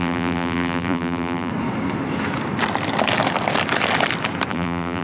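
Steady outdoor parking-lot background with the hum of vehicle traffic, and a few brief, hissy scuffing noises about halfway through.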